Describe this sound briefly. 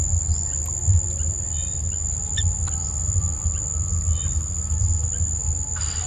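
Forest ambience: a steady high insect drone with faint, scattered bird chirps over a low, uneven rumble.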